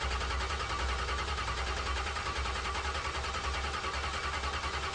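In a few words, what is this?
engine starter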